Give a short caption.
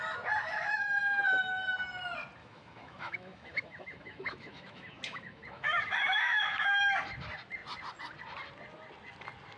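Roosters crowing.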